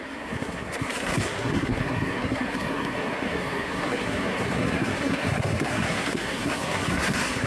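A2B Metro electric bike being ridden on a paved street: steady road and tyre noise with irregular knocks and rattles from the bike over bumps in the surface.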